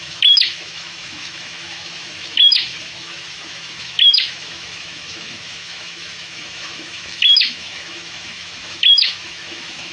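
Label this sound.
prenjak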